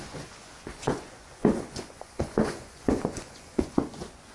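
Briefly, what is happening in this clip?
Footsteps of stiff La Sportiva Baruntse double mountaineering boots on a hardwood floor.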